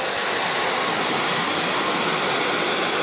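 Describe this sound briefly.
Twin-engine business jet coming in to land: a steady rush of jet engine noise that starts suddenly and slowly fades.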